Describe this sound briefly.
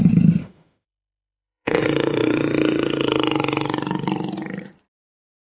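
Jaguar growling in separate calls. First comes a quick run of short grunts.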